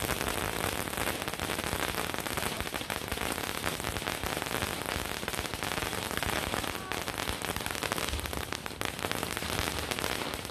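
Ground fountain fireworks spraying sparks with a dense crackling hiss, fading out quickly about a second before the end.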